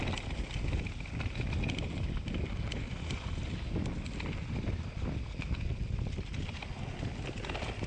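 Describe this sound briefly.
Mountain bike riding down a dirt forest trail: wind buffeting the microphone over a low rumble of tyres on dirt, with frequent clicks and rattles from the bike over bumps.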